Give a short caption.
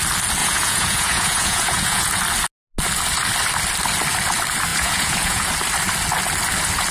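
Pieces of fish deep-frying in lard in a pan over a wood fire: a steady sizzle full of small crackles.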